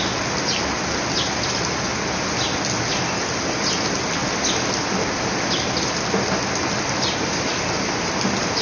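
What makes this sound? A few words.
rain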